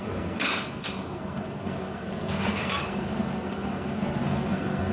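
Metal clatter from an open aluminium pressure cooker being handled: two sharp clanks about half a second apart near the start, then a few lighter clinks. A steady low hum runs underneath.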